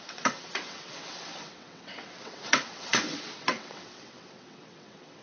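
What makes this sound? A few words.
handling noise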